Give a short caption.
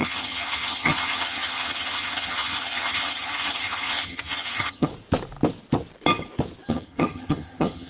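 Pestle pounding dried herbs in a large stone mortar.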